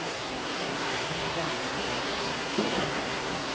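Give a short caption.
Steady hiss of room tone and microphone noise.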